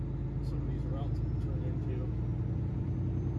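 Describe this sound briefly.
Truck engine running steadily while driving, heard from inside the cab, with road noise.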